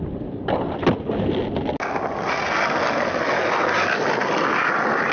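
Skateboard hitting the street with a sharp clack about a second in, then its wheels rolling over asphalt in a steady gritty rumble.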